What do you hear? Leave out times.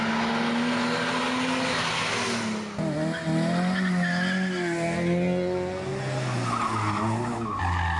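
Competition cars' petrol engines revving hard as they accelerate up a hill climb one after another, the pitch climbing and dropping repeatedly with each gear change.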